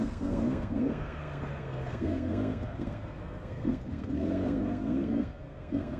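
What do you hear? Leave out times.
Dirt bike engine running under constantly changing throttle, its pitch rising and falling as it revs up and down.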